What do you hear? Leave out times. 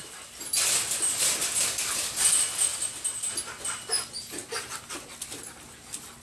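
German Shorthaired Pointer puppies crunching dry kibble and jostling around a shared feeding pan.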